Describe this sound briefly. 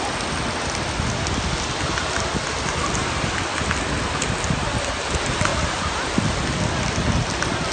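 Small sea waves breaking and washing up a sandy shore: a steady hiss of surf, with wind rumbling on the microphone.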